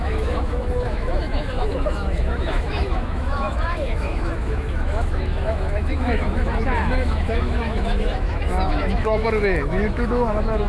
the Bund, Shanghai - Tourist places
Traffic Sound, Many tourists, Traveling by boat on the river, And from the sound of people talking, Binaural recording, Zoom H6+ Soundman OKM II